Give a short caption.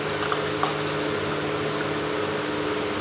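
Steady low electrical hum over a faint even hiss, the room's background noise, with a couple of faint ticks.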